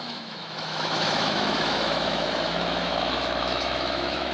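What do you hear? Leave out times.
Heavy truck's diesel engine running loud.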